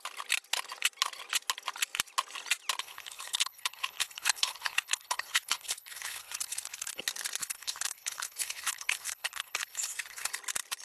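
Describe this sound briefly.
Clear IKEA Samla plastic storage box lids being handled and shuffled: a steady run of quick light clicks, taps and rustles of thin plastic.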